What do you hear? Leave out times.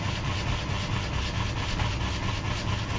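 Ceiling fan running with a sheet of paper held into its blades, each passing blade slapping the paper in a rapid, steady flutter over the motor's hum.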